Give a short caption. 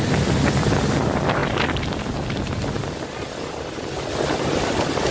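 Motorboat engine running steadily with the boat underway, over the rush of water from the wake and wind buffeting the microphone.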